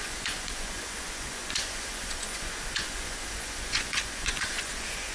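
Scattered clicks of a computer mouse and keyboard keys while a web login form is filled in: about eight separate sharp clicks, a few in quick succession near the end.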